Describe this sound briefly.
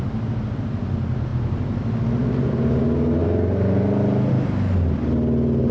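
A car's engine accelerating hard away from a stop and getting louder as it comes close.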